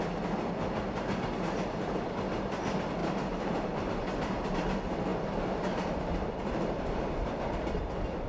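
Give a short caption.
Container freight train rolling over a steel girder bridge, wheels clattering over the rail joints, fading as the last wagons pass.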